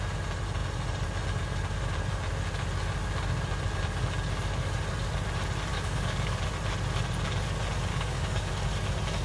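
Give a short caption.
Kubota L2501 compact tractor's three-cylinder diesel engine running steadily under load, driving a PTO-powered rear snowblower as it throws snow. It grows steadily louder as the tractor comes closer.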